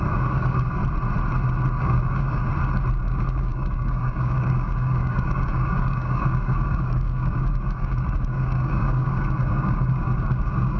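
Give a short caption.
Steady wind rush over the camera microphone with tyre noise from a road bicycle moving at about 25 to 29 mph, over a constant low hum.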